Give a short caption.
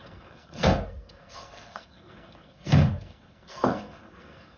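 Three dull thumps.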